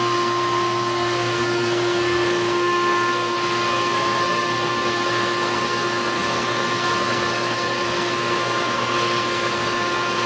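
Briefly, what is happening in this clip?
Vacuum-powered grooming brush running steadily as it is worked through a dog's coat.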